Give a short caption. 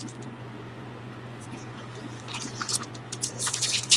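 Pages of an old Oxford Bible being handled and turned: about four short, crisp paper rustles with small clicks in between, faint overall.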